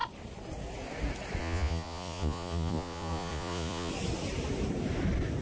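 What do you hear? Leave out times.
Wind buffeting the microphone in gusts over the wash of the sea.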